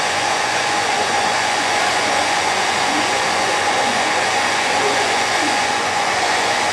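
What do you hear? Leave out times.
Hand-held hair dryer blowing steadily, a rush of air with a steady motor whine, drying wet acrylic paint.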